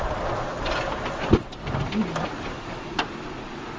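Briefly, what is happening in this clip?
Mazda MX5 skidding through a spin after its engine seized and locked the rear differential.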